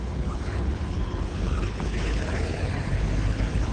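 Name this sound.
traffic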